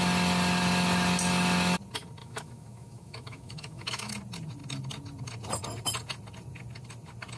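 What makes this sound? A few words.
impact wrench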